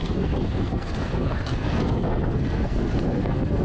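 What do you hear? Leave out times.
Wind buffeting a helmet-mounted camera's microphone together with knobby mountain-bike tyres running over loose, dusty gravel and rocks at speed down a downhill trail.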